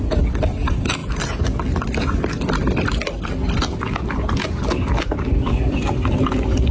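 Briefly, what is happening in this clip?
A dog chewing and crunching food, with many quick, sharp crunches throughout.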